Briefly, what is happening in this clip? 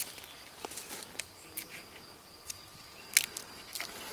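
A knife shaving and scraping bark off a green wooden stick: faint, scattered scrapes and sharp clicks of the blade on the wood.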